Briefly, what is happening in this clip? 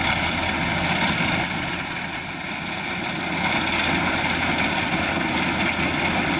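Kubota DC-105X combine harvester running steadily under load, its diesel engine and threshing gear giving a continuous mechanical drone.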